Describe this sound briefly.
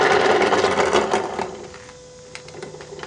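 Hyper9 electric motor driving an outboard's lower unit, spun up in the reverse direction.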